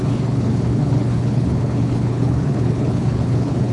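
Steady low hum with a faint even hiss: the background noise of the room, with no other sound.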